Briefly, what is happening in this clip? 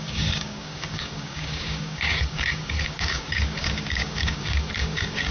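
Pressed eyeshadow in a plastic palette being scraped and crushed with a thin pointed tool: rapid gritty scratches and clicks in bunches, with a few short pauses. A faint steady low hum lies under it.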